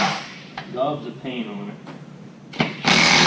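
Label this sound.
impact wrench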